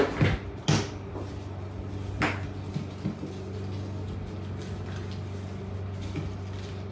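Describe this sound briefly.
Handling noises at a craft table: plastic wall-tile pumpkin cutouts and ribbon being moved and set down.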